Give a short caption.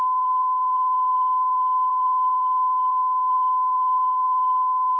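Bars-and-tone 1 kHz line-up tone, the steady test tone recorded with colour bars at the head of a videotape for setting audio levels.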